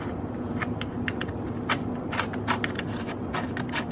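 Irregular light clicks and ticks from the second pedal being fitted to the bicycle's crank arm, hard plastic and metal knocking as the pedal is handled.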